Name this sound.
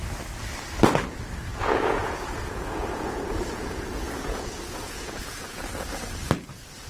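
fireworks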